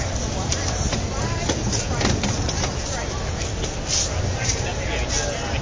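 A steady low rumble from a ride-on Dalek rolling along, with scattered light knocks, under a crowd's chatter.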